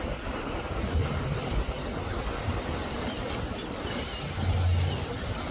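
Large motor yacht running at speed: low engine rumble under the rush of its wake and bow spray, swelling briefly about four seconds in.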